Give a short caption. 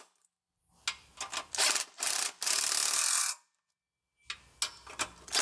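Cordless impact driver running in short bursts of rattling, hammering, as it tightens the nut on the downpipe's rear exhaust clamp.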